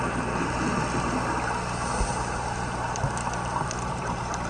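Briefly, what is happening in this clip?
Underwater sound picked up through a scuba diver's camera housing.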